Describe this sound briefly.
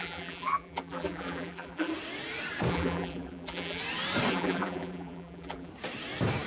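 Small electric utility cart shuttling back and forth in short runs, its motor whining in rising and falling glides, with about four knocks as it bumps against the walls.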